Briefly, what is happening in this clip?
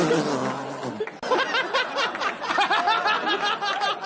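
A man laughing hard, in loud runs of rapid pulsing bursts. It is cut together from several takes, with abrupt breaks between them.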